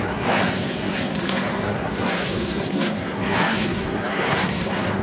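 Gloved hands squeezing and stirring crumbled white cement in a bowl of water: wet, gritty squishing and sloshing in irregular strokes about once a second.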